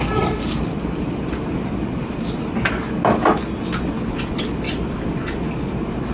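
Eating sounds at a table: hands working rice on large steel plates, with many small metallic clicks and taps. A short, loud double sound comes about halfway through.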